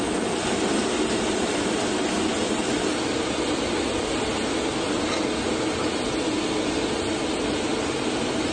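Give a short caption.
Steady, even roar of a running blacksmith's forge, with no hammer strikes.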